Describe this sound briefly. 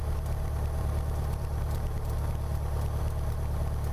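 Piper PA-28 Warrior III's four-cylinder Lycoming engine and propeller running steadily, heard from inside the cockpit.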